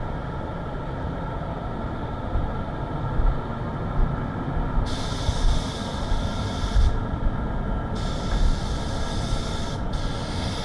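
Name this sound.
spray gun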